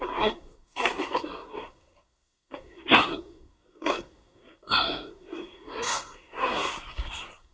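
Garden fork stabbing into and turning loose potting soil on a tarp: short scraping rustles about once a second.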